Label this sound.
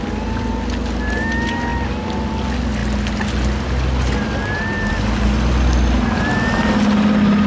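ferry engine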